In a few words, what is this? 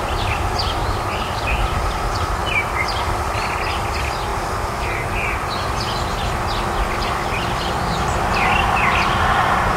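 bird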